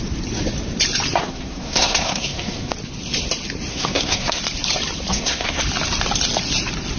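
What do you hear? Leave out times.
Wet mangrove mud squelching and sloshing as hands dig into crab burrows, with irregular wet smacks and splashes.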